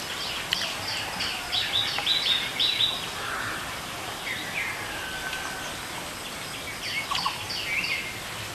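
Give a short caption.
Birds calling.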